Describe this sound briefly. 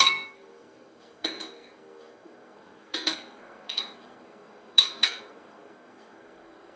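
Metal utensil clinking against a ceramic salad bowl as a salad is stirred.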